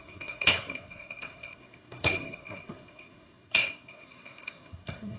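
Ice cubes dropped one at a time into a glass pitcher of water. Each lands with a sharp clink and a short glassy ring, four clinks over about four seconds.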